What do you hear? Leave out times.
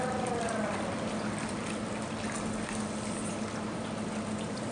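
Steady trickle of circulating swimming-pool water over a steady low hum.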